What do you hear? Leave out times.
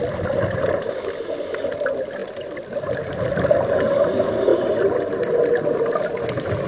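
Scuba diver breathing underwater through a regulator.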